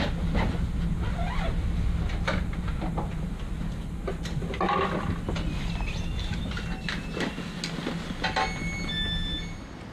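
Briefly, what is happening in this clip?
Train rolling on the rails.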